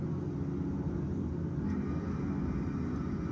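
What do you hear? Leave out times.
Cat 568 log loader's diesel engine running steadily under hydraulic load as the grapple picks up a bundle of fir pulp logs, heard from the cab.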